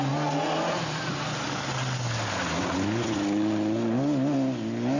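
Citroën Saxo rally car's engine revving hard through a hairpin, its pitch dipping and climbing as the driver lifts off and accelerates out, over a hiss of tyres on the loose, dusty surface.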